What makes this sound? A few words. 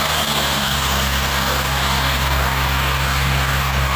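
tractor engine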